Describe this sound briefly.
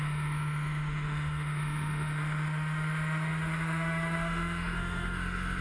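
Kawasaki ER-6f's parallel-twin engine under way, heard from the bike with a rush of wind and road noise.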